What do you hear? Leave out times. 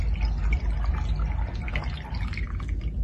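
Orange cocktail poured in a thin stream from a stainless steel cocktail shaker into a glass of ice: irregular liquid splashing and dripping, over a low steady hum.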